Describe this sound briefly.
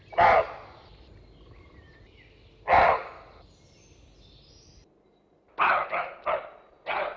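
An animal barking.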